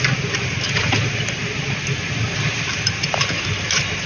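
Scattered light metallic clicks and taps of a steel feeler gauge against the rocker arms of a Mitsubishi 4G13 engine while the valve clearances are set, the sharpest about four seconds in. A low steady hum sits underneath.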